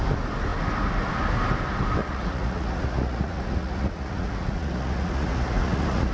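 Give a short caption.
A moving vehicle's road and wind noise, heard from inside the cab: a steady rushing with heavy low buffeting of wind on the microphone.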